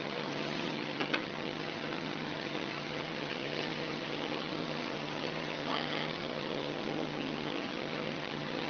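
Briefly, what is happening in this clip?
Steady machine drone, a whooshing hum at a constant pitch.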